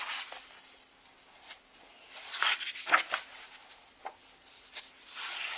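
Paper pages of a paperback activity book being turned by hand: three page turns, each a short swish of paper, the middle one with a couple of sharp paper snaps.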